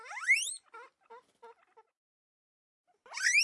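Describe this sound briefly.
Guinea pigs squeaking in a run of quick upward-sliding wheeks.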